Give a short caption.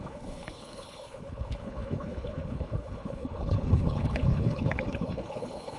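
Water sloshing and splashing against the camera at the surface, with a few sharp knocks.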